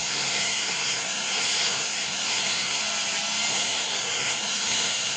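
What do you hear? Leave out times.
Electric angle grinder with a sanding pad running at speed against a wooden knife handle.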